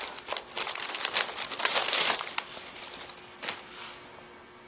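Crinkly wrapping being handled as hands unfold small folded amulet packets. It comes in rustling bursts through the first two and a half seconds, then one sharp tick and fainter handling.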